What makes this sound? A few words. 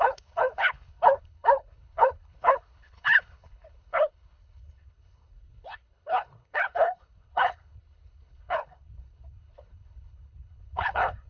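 dog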